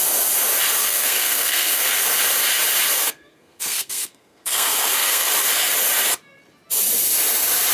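Airbrush spraying black acrylic paint: a steady hiss of air and paint that cuts off about three seconds in, comes back as two short puffs, then runs again with another brief break about six seconds in as the trigger is pressed and released. A brief low thump near the end.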